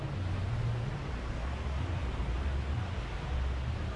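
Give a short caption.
Wind buffeting the microphone in an uneven low rumble, over a steady wash of surf and faint scattered voices of beach-goers.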